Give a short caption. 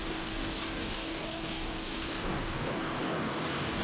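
Loud, steady machinery noise from a concrete batching plant.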